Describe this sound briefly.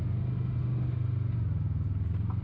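Engine of an off-road side-by-side running steadily, a low even drone, as it drives along a rough dirt trail.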